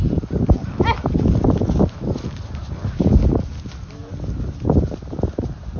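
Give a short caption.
Ponies walking, hooves clip-clopping unevenly.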